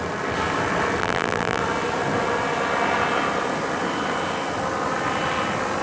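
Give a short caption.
Microlight's small two-stroke engine droning steadily in flight, with a buzzing, many-toned note over rushing air noise.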